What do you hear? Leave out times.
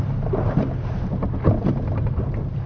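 Choppy seawater slapping and splashing against the hull of a small open skiff, with wind rumbling on the microphone.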